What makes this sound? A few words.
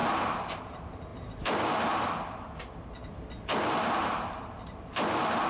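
pistol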